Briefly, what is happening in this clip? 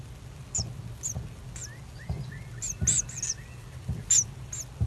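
Common kingfisher adult and nestlings in their nest burrow: many short, high chirps at irregular intervals.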